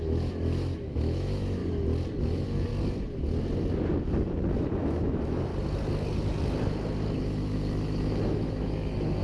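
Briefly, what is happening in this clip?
Off-road vehicle engines running and revving, the pitch rising and falling several times as the machines accelerate and ease off.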